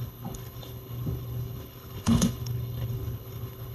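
A quick cluster of two or three sharp clicks, like a key or button being pressed, a little over two seconds in, over a faint steady low hum.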